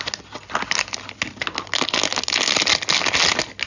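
Shiny anti-static plastic bag crinkling as hands handle it and open it. The crinkling is loudest from about two seconds in until shortly before the end.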